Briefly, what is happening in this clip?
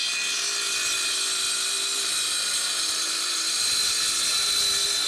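Cordless Milwaukee circular saw cutting a metal plate.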